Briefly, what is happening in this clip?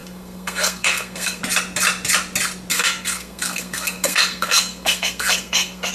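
Metal fork scraping and clinking against the inside of a glass mixing bowl, many quick strokes, as cake batter is scraped out into a glass baking dish.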